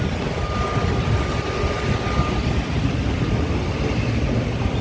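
Steady engine rumble with a noisy hiss over it. A faint thin whine sounds for about two seconds near the start.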